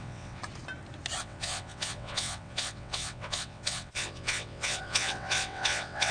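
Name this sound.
rooster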